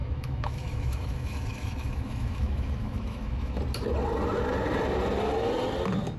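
A small electric milk frother running with a low steady hum after its button is pressed. About four seconds in there is a click, then liquid pouring into a container, its pitch rising as it fills.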